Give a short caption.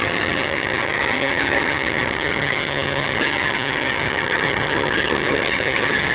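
Small electric motors and geared drivetrains of 1/10-scale RC rock crawlers (Traxxas TRX-4 and Axial SCX10 II) running as the trucks crawl over rock and gravel.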